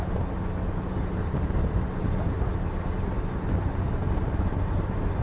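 A vehicle driving on a dirt road, heard at an open side window: a steady rumble of engine and road noise with wind rushing past.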